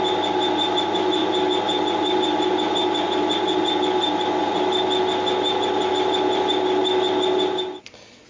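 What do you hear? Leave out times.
A CNC milling machine's spindle running a boring head as it bores out a toothed pulley, a steady hum of several fixed tones.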